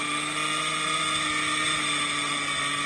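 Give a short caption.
Snowmobile engine running under throttle, its pitch rising and dipping with the turns.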